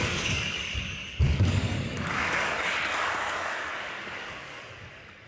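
Badminton players' shoes squeaking and feet thudding on a wooden court floor, with a heavy thud about one and a half seconds in. A rushing wash of noise follows and fades away over the next few seconds as the rally ends.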